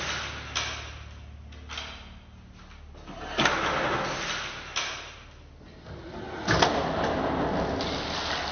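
A series of sudden heavy thuds a few seconds apart, each trailing off into a long hiss.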